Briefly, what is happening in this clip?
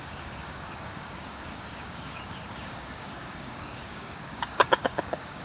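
Red junglefowl clucking.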